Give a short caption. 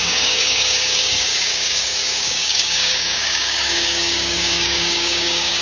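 Pressure washer spraying a high-pressure jet of water against a car's front bumper, a steady hiss of spray over the machine's running hum, with a humming tone that comes and goes.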